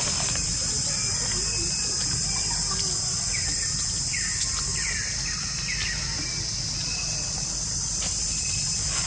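Steady high-pitched insect chorus, with a few short chirping calls in the middle and a single sharp click a little under four and a half seconds in.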